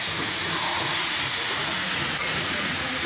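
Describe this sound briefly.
Potatoes and chickpeas frying in spiced oil, sizzling steadily while a steel spatula stirs and scrapes them around the pan.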